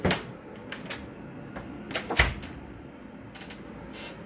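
Wooden cabinet door being handled: two sharp knocks about two seconds apart, with lighter clicks between and after.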